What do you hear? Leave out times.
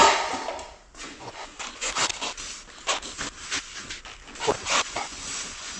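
Dirt bike coming down off a metal lift stand.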